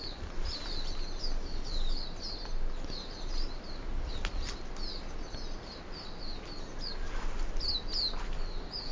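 Small birds chirping in quick, high, repeated short notes, over a low rumble of wind on the microphone, with a few rustles and knocks.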